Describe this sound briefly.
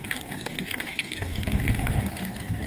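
Scuba divers' exhaled bubbles from their regulators bubbling and gurgling, recorded underwater.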